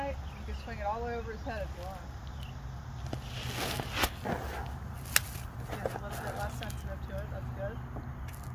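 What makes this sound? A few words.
voices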